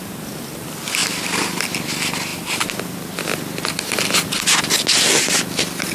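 Colorpoint cat purring steadily. From about half a second in until near the end, rustling and scattered sharp clicks close to the microphone rise over the purr, the loudest of them in the second half.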